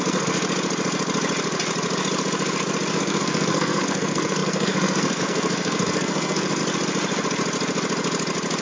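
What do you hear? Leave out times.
Lawn tractor engine running continuously while the tractor is driven at speed, its pitch wavering up and down as the throttle and load change.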